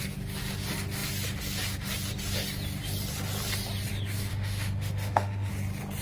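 A rag wet with rubbing alcohol rubbed back and forth over the plastic cowl panel below the windshield, cleaning spots for adhesive clips. A steady low hum runs underneath, and there is a single light tick about four and a half seconds in.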